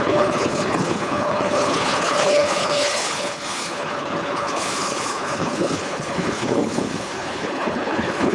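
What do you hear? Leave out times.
Sr1 electric locomotive and its InterCity carriages rolling past slowly as the train pulls out, wheels running on the rails.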